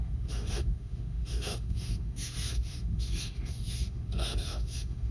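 Sharpie permanent marker drawing short strokes on sketchbook paper: about a dozen brief, faint scratches, one for each little mark.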